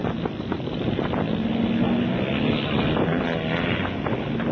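Off-road 4x4 engine running under load as the vehicle drives through loose sand.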